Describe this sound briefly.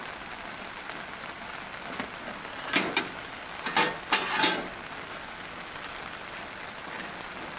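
Steady rain falling, with scattered clicks and clattering knocks of cooking utensils, in a few clusters.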